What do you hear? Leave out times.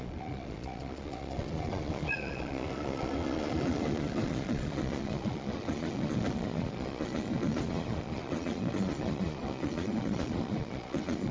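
An EF65 electric locomotive hauling Odakyu 8000 series cars passes on the track.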